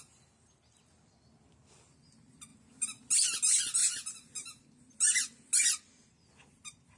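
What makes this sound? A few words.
dogs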